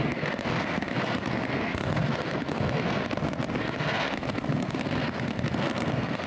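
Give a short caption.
Fireworks display: aerial shells bursting in a dense, continuous run of overlapping bangs and crackle.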